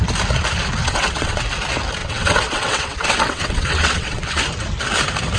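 Aluminum foil being folded and crimped by hand into a packet, crinkling in irregular crackly bursts over a low rumble.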